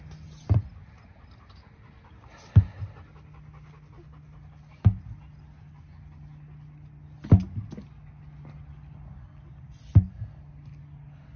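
Sledgehammer slammed down onto a large tractor tire, five heavy thuds about two to two and a half seconds apart.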